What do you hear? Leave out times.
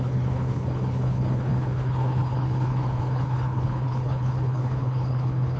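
SOCATA TB20's six-cylinder Lycoming IO-540 engine and propeller in cruise flight, a steady loud drone with a strong low tone, heard from inside the cockpit.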